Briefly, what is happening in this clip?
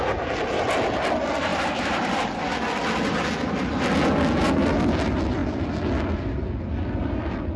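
F-16 fighter jet's afterburning turbofan flying past and climbing away, the jet noise building to a loud, crackling roar and wavering with sweeping tones as the aircraft moves off.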